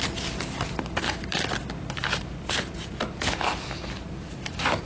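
Tarot cards being shuffled and handled: a run of irregular quick flicks and soft slaps of card on card.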